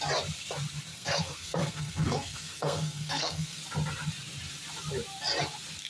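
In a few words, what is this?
stirring wok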